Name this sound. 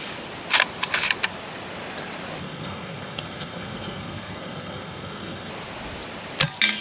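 air rifle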